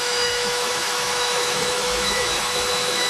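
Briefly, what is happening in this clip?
Steady running of the Bosch trim router spindle on a small CNC machine, a constant whine over an even hiss.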